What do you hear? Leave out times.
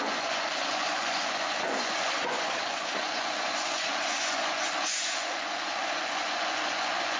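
Heavy diesel engine running steadily close by, with short bursts of hissing now and then.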